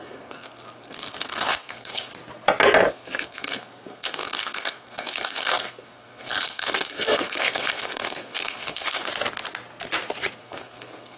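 Foil wrapper of a Panini hockey card pack being torn open and crinkled by hand, in irregular bursts of crackling and rustling with short pauses between.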